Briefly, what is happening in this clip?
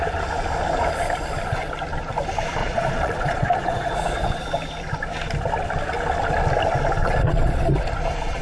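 Muffled underwater sound of divers breathing through scuba regulators, their exhaled bubbles bubbling and crackling steadily.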